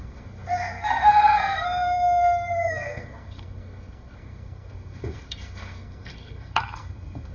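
A rooster crowing: one long crow of about two and a half seconds, its pitch stepping down partway through and then holding. A few light clicks follow later.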